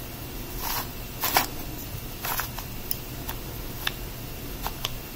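Soft plastic clicks of a QiYi 2x3x3 cuboid's layers being turned by hand, about half a dozen separate turns spread over several seconds.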